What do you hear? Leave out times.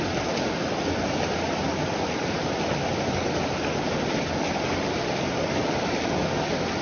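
Small mountain stream pouring over boulders in a little cascade: a steady rushing of water.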